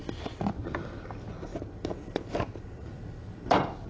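Small clicks, taps and scrapes of a small cardboard card box being handled and slid open, with one sharper, louder tap near the end.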